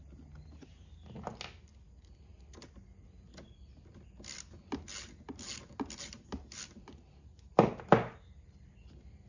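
A socket ratchet clicking in about six short strokes, roughly two a second, as a 10 mm nut is backed off a small generator's carburetor mounting stud. A single knock comes before the clicking, and two loud, sharp knocks come a second after it.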